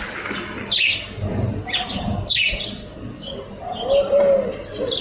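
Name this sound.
bird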